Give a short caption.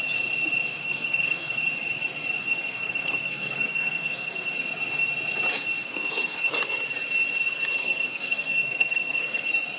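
Steady, high-pitched drone of forest insects, most likely cicadas, holding an unchanging whine.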